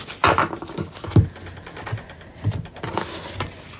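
A deck of round oracle cards being shuffled by hand: soft flicks and slides of card against card, with a sharper snap about half a second in and a brief rustle near the end.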